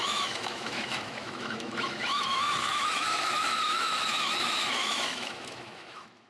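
1:5-scale AutoRally rally truck's electric drive motor running at speed, a steady high whine, with its tyres scrabbling on loose dirt. The whine breaks off about half a second in, comes back about two seconds in, and fades away near the end.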